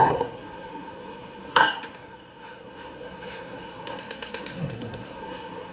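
Carrot chunks tipped from a bowl into an empty wok, landing with two loud clattering knocks about a second and a half apart. Later comes a quick run of rapid mechanical clicks lasting about a second.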